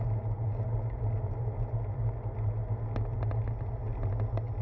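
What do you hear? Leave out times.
A bicycle rolling on pavement, heard through a seat-post-mounted camera: a steady, loud low rumble of wind and road vibration, with a few small knocks from bumps in the road.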